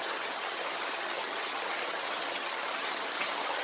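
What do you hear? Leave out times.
A rain ambience recording: steady rain falling, an even hiss with a few faint drop ticks scattered through it.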